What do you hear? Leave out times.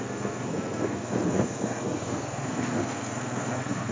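ATV engine running steadily as the quad bike drives along.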